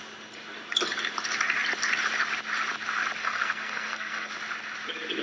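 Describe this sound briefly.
A few sharp tennis ball strikes on racket strings during a rally.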